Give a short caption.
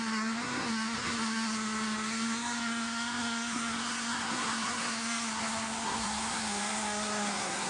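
Limited Super Stock pulling tractor's diesel engine at full throttle under the load of the brake sled.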